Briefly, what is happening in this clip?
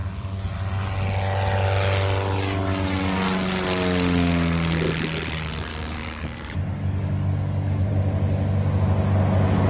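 Light propeller airplanes' piston engines running loud and passing by one after another, the pitch falling as each goes past.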